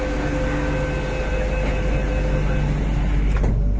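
Interior of an MTR Q-train standing at a station with a steady low hum and station noise, and a few steady tones sounding until nearly three seconds in. The doors shut with a short knock about three and a half seconds in, after which the sound turns duller as the outside noise is closed off.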